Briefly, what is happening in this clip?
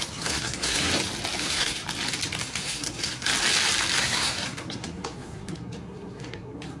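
Gift wrapping crinkling and rustling as a present is unwrapped by hand.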